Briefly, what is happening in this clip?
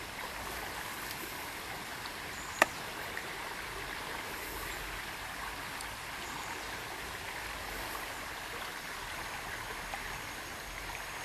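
Steady sound of flowing river water.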